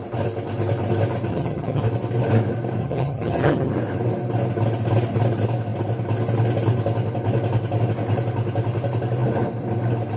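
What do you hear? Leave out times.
Fox-body Ford Mustang engine idling steadily, blipped a few times.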